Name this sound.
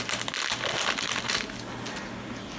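plastic bag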